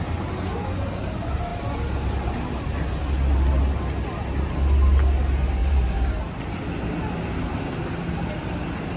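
Busy street ambience by a bus and taxi stop: a low rumble of road traffic that swells twice, about three and five seconds in, with background chatter of passers-by.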